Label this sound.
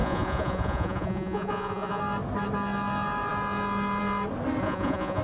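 truck horn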